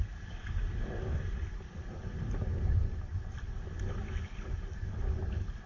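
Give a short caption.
Wind buffeting the GoPro's microphone in a fluctuating low rumble, over the splashing and sloshing of sea water around a sea kayak as it is paddled.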